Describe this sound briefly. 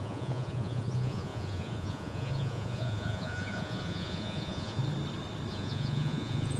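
Outdoor ambience: a steady low hum with faint, scattered bird chirps and short calls.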